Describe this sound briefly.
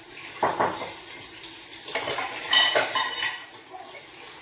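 Dishes and cutlery being handled at a kitchen counter.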